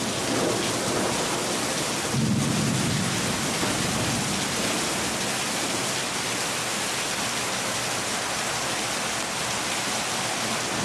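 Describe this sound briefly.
Steady hiss of rain, with several muted rolls of distant thunder.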